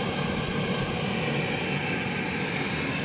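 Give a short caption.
A Goblin Triumph canister vacuum cleaner from 1945–51 running steadily, its motor humming and air rushing through the hose. The pitch of the airflow slowly dips and rises a couple of times. The old motor is running smoothly after only a cleaning.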